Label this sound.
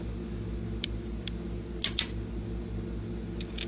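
zipper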